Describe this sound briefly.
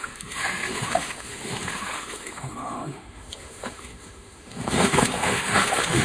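Lake water sloshing and splashing around a fish held in a sling in the shallows, as the fish and the handler's arms move in the water.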